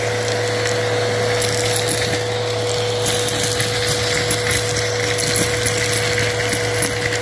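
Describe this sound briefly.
Vacuum cleaner running steadily through a bristled dusting-brush attachment, with a constant motor hum. It crunches up glitter, beads and sequins, and many short clicks and rattles of the pieces sound over the hum.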